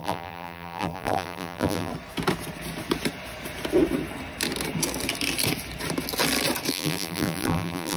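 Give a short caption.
Hands handling plastic-packaged stationery: crinkling plastic packaging, with scattered sharp taps and clicks as the items are picked up and set down on the table.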